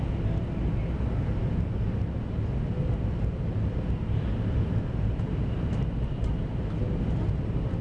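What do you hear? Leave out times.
High-speed electric train running at speed, heard from inside the passenger car: a steady low rumble of wheels on rail with a rush of air noise over it.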